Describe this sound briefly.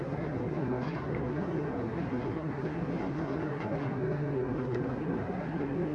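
Steam tank engine No.1 Thomas, an 0-6-0T, pulling away close by, its exhaust chuffing in regular beats with a loud hiss of steam.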